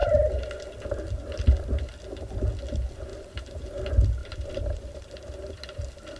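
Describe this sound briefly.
Underwater sound heard through a camera housing mounted on a speargun.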